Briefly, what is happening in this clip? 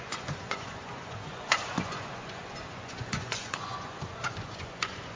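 Badminton rackets striking the shuttlecock in a fast doubles rally: a string of sharp, irregular smacks, some in quick pairs, over a faint steady hum.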